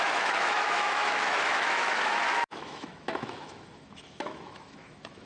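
Tennis crowd applauding, cut off abruptly about halfway through. Then a rally: three sharp racket strikes on the ball about a second apart.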